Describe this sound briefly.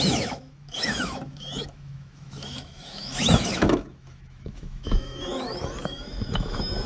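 Element Enduro GSpeed RC rock crawler's electric motor and Stealth X transmission whining in stop-start bursts, the pitch rising and falling with the throttle, with knocks and scrapes as the tires and chassis work over rock.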